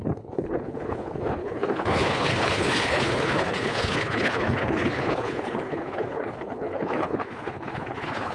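Wind buffeting a phone's microphone: a loud, gusty rush that blows harder from about two seconds in and eases off near the end.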